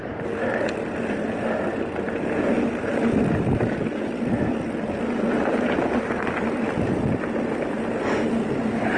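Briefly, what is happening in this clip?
Mountain bike riding fast down dirt singletrack: a steady rush of wind on the camera's microphone over the tyres rolling on packed dirt, with a few short knocks and rattles from the bike.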